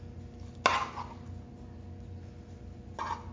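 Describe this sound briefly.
Wooden spoon knocking and scraping against a nonstick frying pan as shredded chicken filling is scooped out.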